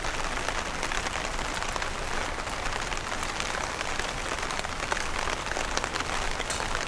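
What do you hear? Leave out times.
Heavy rain falling steadily: a dense, even wash of many small drops striking surfaces.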